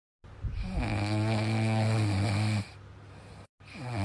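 Dog snoring loudly in its sleep: two long, droning snores of a couple of seconds each, the second starting near the end.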